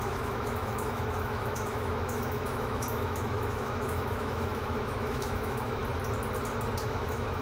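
Hand shower head resting on a small dog's belly, running water steadily over its wet fur, with scattered small drips and splashes.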